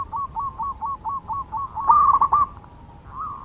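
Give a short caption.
Zebra dove (perkutut) singing: about seven loud bursts of rapid staccato cooing notes, with quieter trilled coos running between them.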